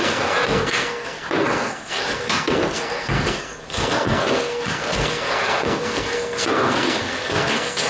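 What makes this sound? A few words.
footsteps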